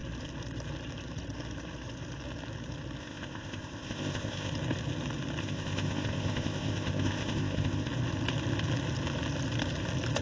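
Pine trees burning in a crown fire: a steady rush of flames with dense crackling, which grows louder about three and a half seconds in.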